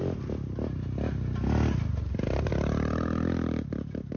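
Dirt bike engine revving hard, its pitch climbing and falling as the throttle is worked, then cutting in and out rapidly near the end.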